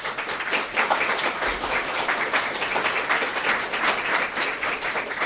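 Audience applauding, the clapping starting all at once.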